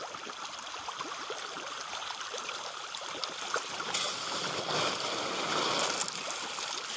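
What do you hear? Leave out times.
A dense shoal of fish feeding at the water surface, churning and splashing without pause.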